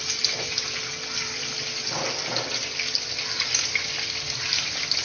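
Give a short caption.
Battered prawns frying in hot oil in a pan, a steady sizzle with fine crackling, with a few light taps of a steel slotted spoon turning them.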